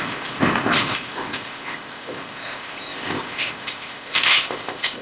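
A hand rubbing and scratching at a paper poster taped to a wall: a few short, scratchy rustles, one about a second in and a louder cluster near the end.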